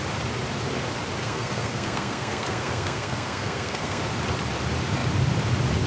Warwick Blvd, Kansas City, MO, USA - KCMO afternoon thunderstorm
28 August 2018